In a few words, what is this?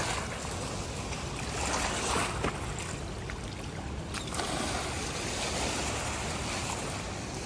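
water waves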